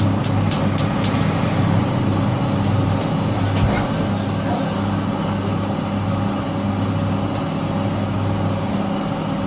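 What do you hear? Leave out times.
A steady low mechanical hum from the kitchen.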